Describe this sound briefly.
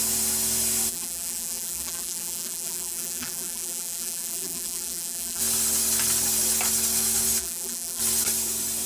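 A kitchen knife chopping tomatoes on a stone countertop.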